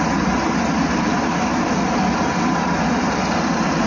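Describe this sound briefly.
Steady city road traffic heard from above: a continuous mix of car and minibus engines on a busy road and intersection.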